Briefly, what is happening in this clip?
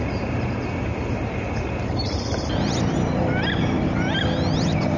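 Female wood duck calling: short repeated calls.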